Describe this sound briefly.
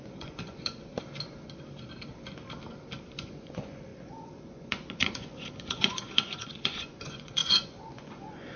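Small Phillips screwdriver and screws ticking and scraping against the sheet-metal cover of a mini desktop PC while the corner screws are undone.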